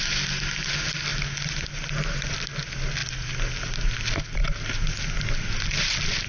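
Sled runners hissing over snow behind a snowmobile, with many crackling clicks and knocks from bumps and snow striking the camera, over the steady low hum of the snowmobile's engine ahead. About six seconds in, a louder rush of snow spray hits the camera.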